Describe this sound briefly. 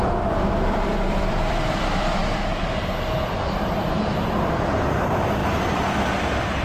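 Road traffic passing on the road alongside.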